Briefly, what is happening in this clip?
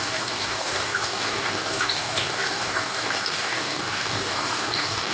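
Samosas deep-frying in a pan of hot oil: a steady sizzle and bubbling, dotted with small crackles and pops.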